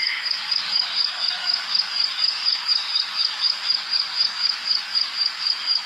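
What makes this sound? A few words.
animal call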